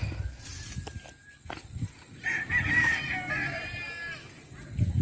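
A rooster crowing once, one long wavering call of about two seconds starting around the middle.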